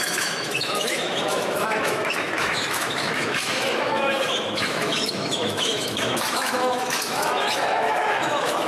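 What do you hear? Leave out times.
Épée fencers' feet stamping and thudding on the piste with sharp clicks of blade contact, over voices echoing in a large sports hall.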